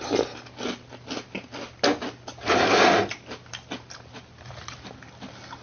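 Mouthful of crunchy ring cereal in milk being chewed close to the microphone: a string of short crunches, with a louder, longer crunch about three seconds in.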